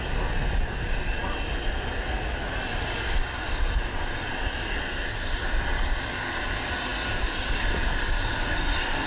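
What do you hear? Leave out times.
Steam locomotive creeping into the station.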